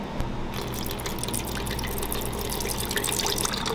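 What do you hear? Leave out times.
Liquids poured in several goes into a large stainless steel pot, splashing and gurgling onto the liquid already in it.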